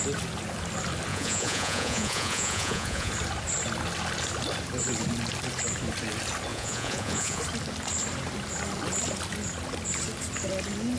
Soundscapes > Nature
Corfu - Southern Beach - Waves Lapping, Boats Engines, Birds, Distant People
Field-recording made in Corfu on an iPhone SE in the summer of 2025.
boats, corfu, lapping, nature, seaside, waves